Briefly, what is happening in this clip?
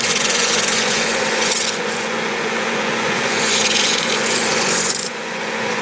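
Tractor-mounted Star Strimmer fence trimmer running continuously, its rotating strimmer heads cutting grass along a wooden post-and-rail fence over a steady machine drone.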